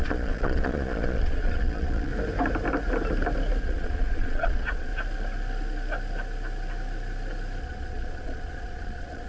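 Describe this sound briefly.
Off-road vehicle driving along a bumpy dirt field track: a steady engine-and-road noise with many rattles and knocks from the jolts.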